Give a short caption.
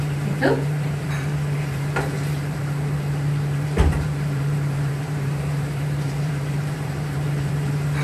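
Kitchen cooking sounds: a steady low hum with a few sharp clinks and knocks of utensils against a pot.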